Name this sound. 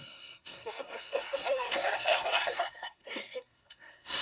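laughter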